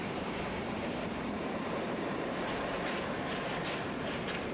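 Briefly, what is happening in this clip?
Locomotive-hauled passenger trains rolling over a steel truss railway bridge.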